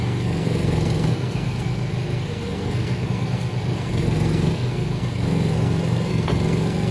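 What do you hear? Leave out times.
Small engine on a shed-hauling tilt trailer running its hydraulics, steady throughout, its note shifting now and then under load as the shed is pushed off the tilted bed.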